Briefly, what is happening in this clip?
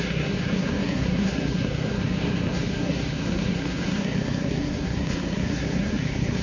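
Small gasoline garden tiller (mini cultivator) running steadily as its tines churn the soil.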